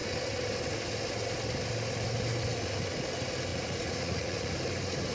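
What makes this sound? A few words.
electric scooter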